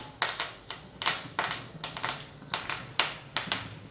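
Mustard seeds, cumin and fresh curry leaves spluttering in hot oil in a kadhai during a tempering (phodni): irregular sharp pops and crackles, a few a second.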